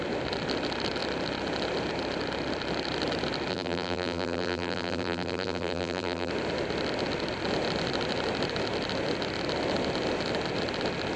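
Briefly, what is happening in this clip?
Buell 1125R's V-twin engine running steadily at road speed, mixed with heavy wind and road noise on a camera mounted on the moving motorcycle.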